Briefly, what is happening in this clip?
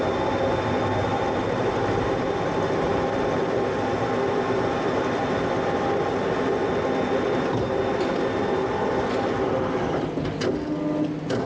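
Electric winch running: its motor and gear reducer give a steady mechanical whir with a thin high whine over it.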